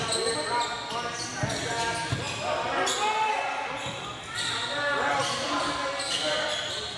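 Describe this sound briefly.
A basketball being dribbled on a hardwood gym floor, with repeated bounces, under voices from the court and stands, all echoing in a large gymnasium.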